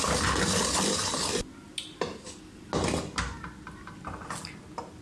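A wooden spatula stirs and scrapes through boiling jaggery syrup in an aluminium kadhai, a dense scraping sizzle for about a second and a half. A few sharp knocks and clinks of the spatula against the pan follow. The syrup is still being cooked short of the brittle, hard-crack stage, as it still pulls into a thread.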